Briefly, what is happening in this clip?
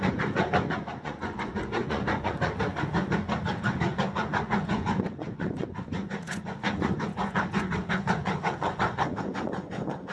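GWR Castle class 4-6-0 steam locomotive working hard up a steep bank.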